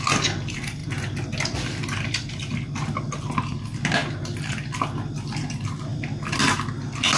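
German Shepherd puppy crunching a raw chicken wing, the bone cracking in irregular sharp crunches between its teeth.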